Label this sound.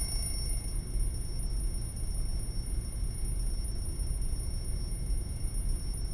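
ambient rumble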